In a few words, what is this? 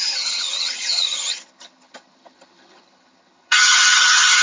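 power tool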